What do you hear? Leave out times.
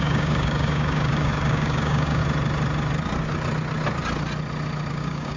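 A vehicle engine running steadily.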